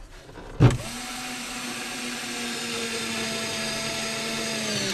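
Small cordless electric screwdriver driving a screw, running steadily for about four seconds with its pitch sagging slightly near the end, then stopping suddenly. A sharp knock comes just before it starts.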